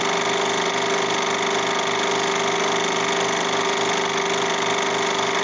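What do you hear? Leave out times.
Film projector running: a steady mechanical whir and hum with an even, rapid pulsing beat underneath.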